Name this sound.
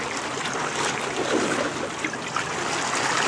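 waves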